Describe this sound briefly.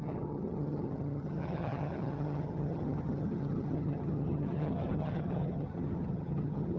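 Wind rushing over the microphone of a moving motorcycle.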